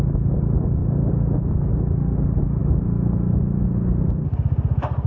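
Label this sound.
motorcycle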